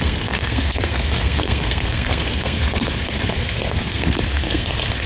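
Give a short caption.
Rain falling, with single drops landing as scattered, irregular sharp ticks over a faint steady hiss.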